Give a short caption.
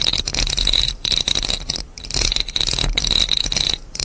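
Close-miked ASMR trigger sounds: a dense, unbroken run of rapid small scratches and clicks.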